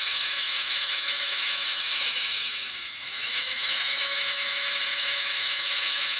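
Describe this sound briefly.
High-speed dental handpiece with a fissure bur whining steadily as it cuts and smooths the walls of a class I cavity in a plastic typodont lower first molar.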